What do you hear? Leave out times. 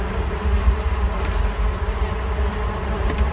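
Many male mason bees buzzing as they fly back and forth in a swarm, a steady hum over a low rumble.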